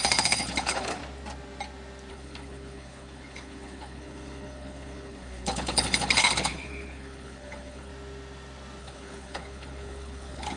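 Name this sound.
hydraulic breaker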